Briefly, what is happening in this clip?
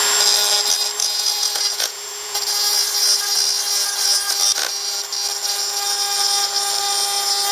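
Handheld Dremel-style rotary tool running at steady high speed, its small bit grinding against the rusted steel cleat plate on an old leather shoe sole. A constant high-pitched whine that dips briefly a couple of times as the bit is pressed or lifted.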